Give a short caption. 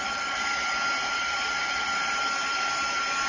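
Handheld craft heat tool blowing steadily, a constant rush of air with a thin high whine, used to dry a napkin decoupaged onto paper.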